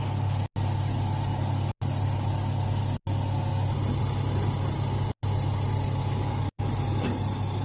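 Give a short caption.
Chopped-straw baling press and its feed conveyor running.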